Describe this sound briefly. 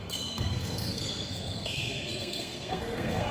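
Basketball being dribbled on a hardwood gym floor during a game, with indistinct players' and spectators' voices echoing in a large hall and a few short high-pitched squeaks.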